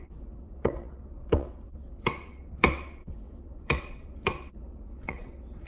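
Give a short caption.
Kitchen knife slicing peeled bananas on a wooden chopping board.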